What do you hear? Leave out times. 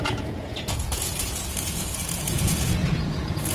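Metal clicks and clinks as a spring welding ground clamp is handled on a square steel post.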